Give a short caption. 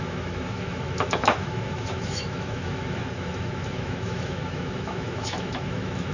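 A kitchen knife cutting a green vegetable on a wooden cutting board: a few scattered sharp taps of the blade against the board, over a steady low hum.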